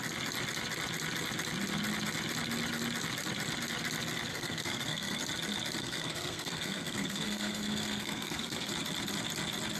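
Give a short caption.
Flame-heated model Stirling engine running steadily: a fast, even mechanical clatter from its linkages and spinning flywheel, with a steady high whirr. The engine runs again, its fault repaired.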